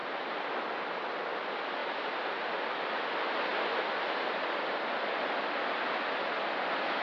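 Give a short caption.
Ocean surf, a steady even wash of waves with no single breaker standing out.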